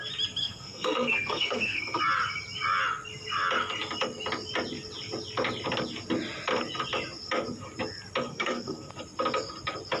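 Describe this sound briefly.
Birds chirping in repeated short phrases over a steady high insect drone. Many light clicks and taps from hand work on the power tiller's clutch cable and handlebar lever.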